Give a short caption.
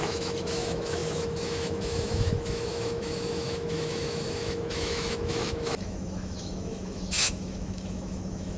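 Aerosol spray-paint can spraying the TV's front bezel in many short hissing bursts.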